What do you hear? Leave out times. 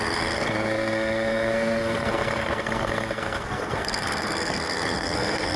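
Yamaha RX-King 135cc two-stroke single-cylinder motorcycle engine under way, its pitch climbing under throttle and dropping back several times as it shifts through the gears.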